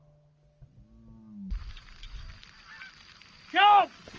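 Canada geese honking: a few faint honks, then one loud honk near the end.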